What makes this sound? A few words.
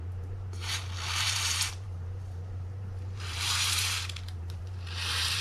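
spray can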